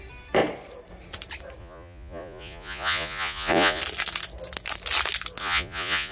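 A sharp knock about half a second in, then from about three seconds in the steady crinkling and tearing of plastic wrapping being pulled off.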